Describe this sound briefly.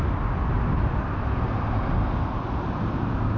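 Steady road traffic noise from a busy highway, a continuous rumble of engines and tyres.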